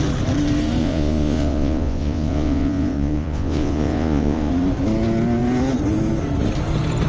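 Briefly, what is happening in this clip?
Enduro dirt bike engine revving hard on a rough hill climb, its pitch rising and falling again and again as the throttle is worked.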